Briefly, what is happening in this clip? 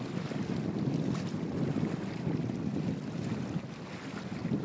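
Wind buffeting the microphone, a rough rumbling noise that swells and eases.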